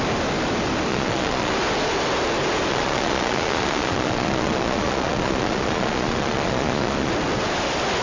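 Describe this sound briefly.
Loud, steady rush of wind on the microphone of a wingsuit pilot's camera in full gliding flight at about 165 km/h.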